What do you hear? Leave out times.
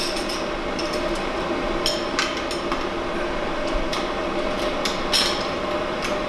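Irregular metal clanks and knocks from the fittings of a column still being handled and fitted together as the gin basket and its vessel go on top, a few in quick clusters, over a steady hum.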